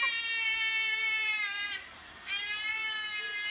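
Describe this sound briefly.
A baby giving two long, high, sustained squeals.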